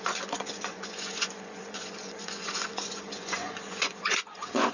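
Handling noise from a sewing machine being shifted and turned on a wooden table: scattered light clicks and knocks, with a few louder knocks about four seconds in and again near the end.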